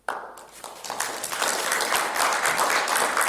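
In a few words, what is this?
audience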